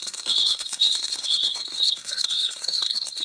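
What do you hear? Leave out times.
Insect chirping, cricket-like, repeating in a steady, even rhythm.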